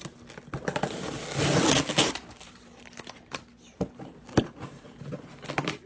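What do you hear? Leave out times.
A cardboard shipping box being opened by hand: tape and packing material tearing and crinkling in noisy bursts.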